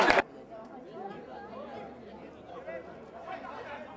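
Spectators applauding and cheering loudly for the first half second, then a sudden cut to a much quieter murmur of spectators' voices chatting at the pitch side.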